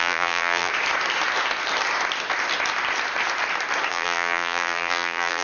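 Steady applause from a roomful of standing legislators clapping their hands.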